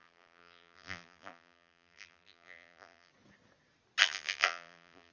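Black francolin scuffling on a carpet without calling: scattered light taps and rustles, then a quick flurry of about five sharp wing flaps about four seconds in, the loudest sound.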